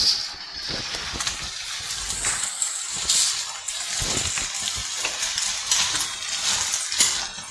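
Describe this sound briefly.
Chopped nopales cooking in a clay pot, stirred with a spoon: repeated scrapes and knocks of the spoon against the pot over a steady hiss of sizzling.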